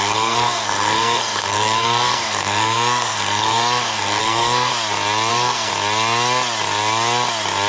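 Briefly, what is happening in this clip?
Stihl chainsaw running at high revs, ripping lengthwise along a palm trunk.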